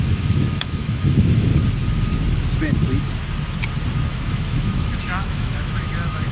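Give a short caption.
Wind noise buffeting the microphone.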